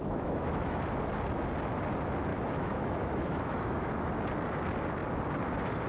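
Steady wind rush over the microphone of a moving motorcycle, with the bike's engine and road noise underneath.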